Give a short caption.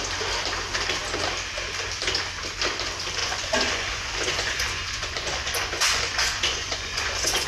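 Water dripping from a leak in a concrete ceiling: a faint, irregular patter of small ticks over a low steady hum.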